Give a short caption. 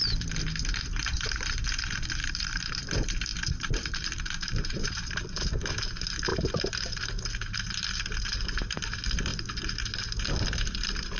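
Underwater ambience picked up through a camera's waterproof housing: a steady hum and hiss with constant crackling clicks and a few louder knocks.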